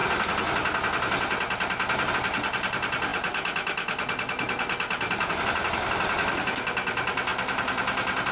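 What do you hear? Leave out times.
Bobcat M611 skid-steer loader's engine running with a fast, even pulsing while the loader works its bucket into a bank of earth.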